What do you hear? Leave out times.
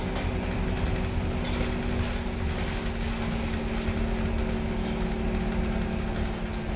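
Inside the cabin of a Scania K230UB diesel bus with a ZF Ecomat 6HP502C automatic gearbox, running at low speed: a steady engine and driveline drone with a few held low tones.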